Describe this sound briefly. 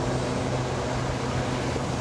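JR East 189 series electric multiple unit running along the platform. It opens with a steady low hum.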